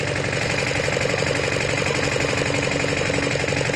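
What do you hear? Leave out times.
Two-wheel walking tractor's engine running steadily as it ploughs a furrow, growing gradually louder as it comes closer.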